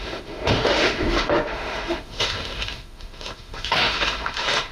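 Cardboard box being handled and opened by hand: irregular scraping and rustling of the cardboard, loudest about four seconds in.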